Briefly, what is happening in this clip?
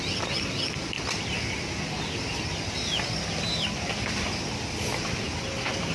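Small birds chirping repeatedly: many short, high, falling notes.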